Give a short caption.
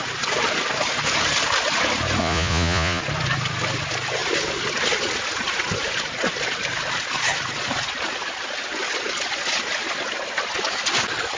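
Water running and trickling steadily out of a drain, with a few brief splashes.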